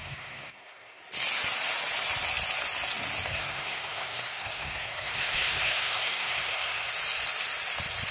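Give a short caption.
Paneer cubes sizzling as they fry in hot oil in a kadai, a steady high hiss.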